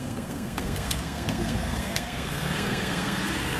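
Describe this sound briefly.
Eggs, buttered bread and a ham patty sizzling on a hot flat-top griddle, a steady frying hiss with a low rumble underneath.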